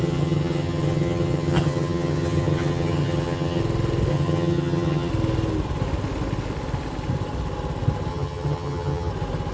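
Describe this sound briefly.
Small motorcycle engine running steadily while riding.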